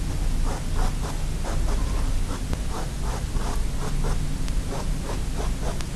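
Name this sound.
paintbrush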